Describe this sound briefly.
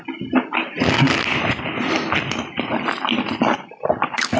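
Close-up eating sounds of someone eating with his fingers: irregular wet chewing and lip smacks, with fingers scraping food together on a plate.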